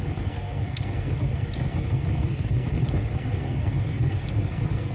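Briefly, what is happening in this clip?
Wood fire burning in the open firebox of a masonry bake oven: a steady low rumble of flame and draft, with a few scattered sharp crackles from the burning birch logs.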